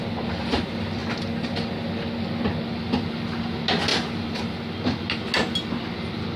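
Steady low hum with a handful of light clicks and knocks, most of them between about three and a half and five and a half seconds in.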